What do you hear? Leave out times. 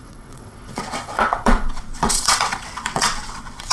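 A box of hockey trading cards being unpacked by hand: cardboard and paper packaging handled, wrappers crinkled and torn open, with irregular light taps and knocks as pieces are set down and dropped.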